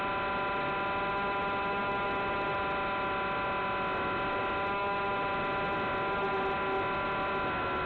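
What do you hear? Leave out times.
Electric motor and propeller of a Skyking 959 RC model plane, heard from a camera mounted on the plane.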